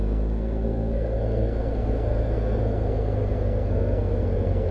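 BMW GS Adventure motorcycle engine cruising at a steady low speed. Its low engine note eases slightly at the start, then holds level under wind and tyre noise on a wet road.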